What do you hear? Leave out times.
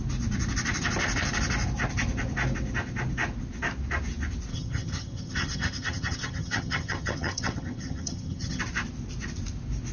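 Paper blending stump rubbing soft pastel into drawing paper in quick, closely spaced strokes, a faint dry scratching.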